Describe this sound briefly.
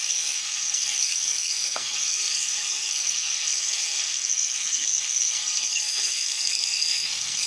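Handheld angle grinder running steadily with its disc grinding off excess metal at a motorcycle wheel's hub, a constant high whine with a rasp of disc on metal.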